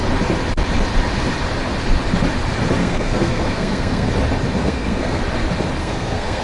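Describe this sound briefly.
Indian Railways express train running at speed, heard from an open coach doorway: a steady loud rumble of wheels on rails.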